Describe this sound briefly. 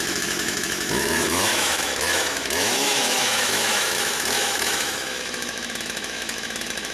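A handheld chainsaw running, its engine revved up and down again and again.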